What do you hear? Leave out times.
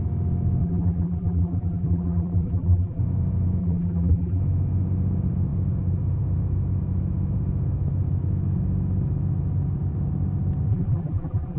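Cummins ISL9 diesel engine of a NABI 40-foot transit bus, heard from the rear seats inside the bus, running steadily as the bus drives. A deep, loud drone carries through, with a faint whine slowly rising in pitch.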